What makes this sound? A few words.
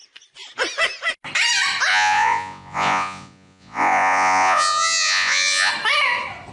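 dog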